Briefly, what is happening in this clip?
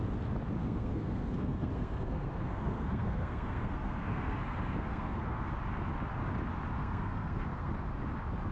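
Steady low rumble of a car being driven: engine and tyre-on-road noise, unbroken, with no sudden events.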